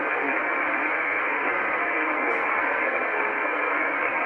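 Steady shortwave static through an Icom IC-R8500 receiver in upper-sideband mode, a hiss held to a narrow, telephone-like band, with the weather broadcast's voice lost under the noise.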